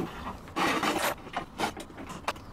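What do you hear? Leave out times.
Hand tap being turned with a T-bar tap wrench to cut threads in a drilled metal plate: faint, irregular metallic scraping and a few sharp clicks.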